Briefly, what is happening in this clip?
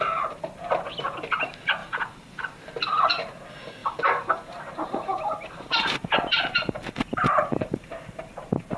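Chickens clucking in short, irregular bursts of calls, on and off, with several birds calling from a coop.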